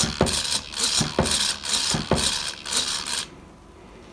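Rattling and clicking of light plastic model parts being handled, in a string of short bursts that stops a little before three and a half seconds in.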